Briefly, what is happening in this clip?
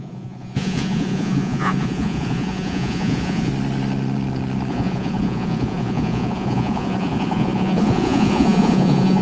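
Onboard sound generator of an electric RC Spitfire playing a Rolls-Royce Merlin V12 engine sound through its speaker.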